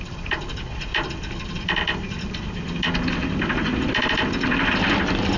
workum, het zool: marina, berth h - the city, the country & me: marina, sailing yacht, babystay
contact mic on babystay
the city, the country & me: july 8, 2011